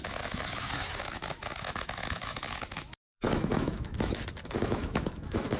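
A ground fountain firework hissing and crackling as it sprays sparks. After a brief break about three seconds in, aerial fireworks launch in a rapid, uneven run of sharp bangs, several a second.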